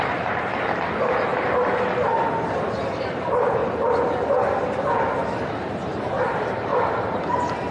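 A dog barking over and over in short, level-pitched barks, about two half a second in runs, over a murmur of voices.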